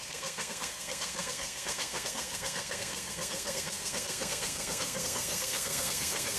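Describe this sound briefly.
Unrebuilt Bulleid Battle of Britain class steam locomotive 34067 Tangmere working hard with a train. Its quick exhaust beats and steam hiss grow steadily louder as it approaches and draws level.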